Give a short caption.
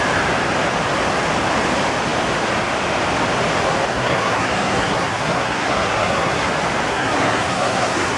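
Steady rush of water from a FlowRider surf simulator: its pumped sheet of water pours continuously over the ride surface.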